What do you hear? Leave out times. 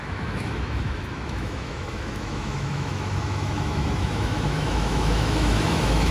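Road traffic: several cars pass one after another, each swelling and fading.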